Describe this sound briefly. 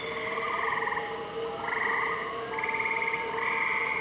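A night chorus of many frogs calling at once, their croaks overlapping in a continuous pulsing rhythm. A few thin whistled glides rise and fall through the chorus.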